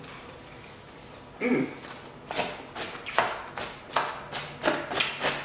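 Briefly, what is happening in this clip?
A fork stirring and stabbing crisp salad leaves in a plastic takeout container.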